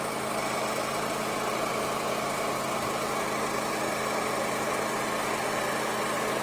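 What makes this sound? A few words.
paint sprayer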